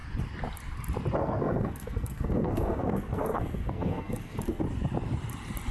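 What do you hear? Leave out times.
Road traffic passing by.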